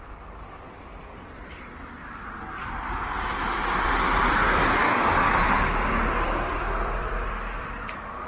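A road vehicle drives past: engine and tyre noise swells from about two and a half seconds in, is loudest around the middle, and fades away near the end.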